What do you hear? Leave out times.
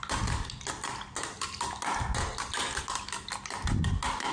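Metal spoon beating eggs and chopped boiled chicken in a stainless steel bowl: quick, irregular clinks and taps of the spoon against the bowl, with a few duller knocks.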